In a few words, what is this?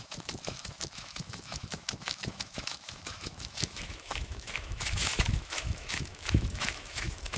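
footsteps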